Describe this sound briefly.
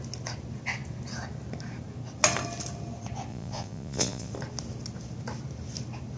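Small dog shuffling against the bars of a playpen and a mattress, giving scattered light clicks and clinks.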